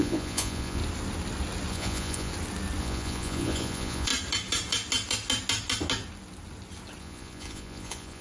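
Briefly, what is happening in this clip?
Metal spatula chopping and scraping on a hot iron teppan griddle, a quick run of about ten sharp taps as raw eggs are mixed into sizzling Fujinomiya yakisoba.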